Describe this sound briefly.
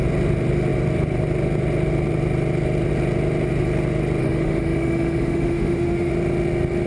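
Suzuki M800's V-twin engine running at a steady cruise, with wind rushing over the camera microphone.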